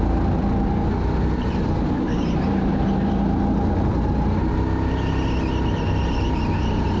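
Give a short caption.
Go-kart engines running hard on track, their pitch rising and falling as the karts accelerate and lift off through corners. A wavering higher-pitched whine or squeal comes and goes several times.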